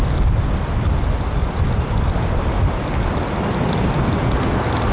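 Jet engines of an Airbus A340-300, four CFM56-5 turbofans, heard as a loud, steady rush of noise with a heavy low rumble.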